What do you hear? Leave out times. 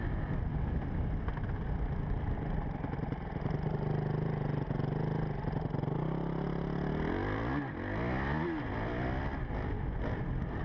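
Honda CRF250X dirt bike's four-stroke single-cylinder engine running under way, its pitch rising and falling several times as the throttle is opened and shut through the gears.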